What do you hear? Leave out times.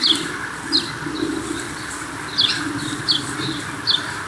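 Small songbirds chirping, many short falling high notes repeated in quick runs. Under them, faint rustling of plastic wrap as gloved hands press wet mortar onto a leaf.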